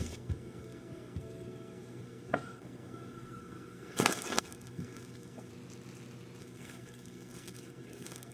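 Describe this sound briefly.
Rice sizzling in a frying pan.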